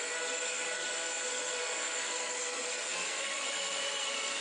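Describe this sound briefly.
Makita 18-volt brushless cordless leaf blower switching on abruptly and running with a high motor whine and rushing air. Its pitch steps up in several stages as it is sped up, and it grows louder.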